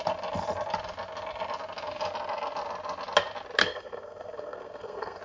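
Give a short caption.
Magnetic stirrer running with a steady hum, a stir bar spinning in a mason jar of potato broth. Over it come a few sharp taps and clicks as agar powder is shaken from a plastic cup into the jar.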